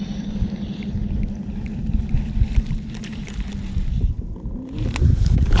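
Electric trolling motor on an Old Town AutoPilot 136 kayak, humming at a steady pitch over low water and wind rumble, stopping about four seconds in. A few light knocks follow, with louder rumble near the end.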